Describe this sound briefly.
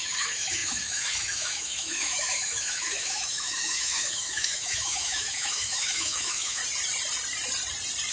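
Pond fountain.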